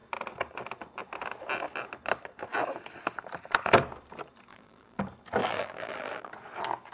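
Clear rigid plastic packaging crackling, clicking and scraping as it is handled and pulled apart to free a diecast model car from its plastic base. There is a sharp knock about three and a half seconds in, followed by a brief quieter stretch.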